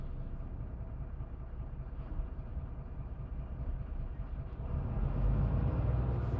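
Cabin sound of a Mercedes-Benz Conecto LF city bus under way: its OM926LA diesel engine and road noise make a steady low rumble, which grows louder about four and a half seconds in.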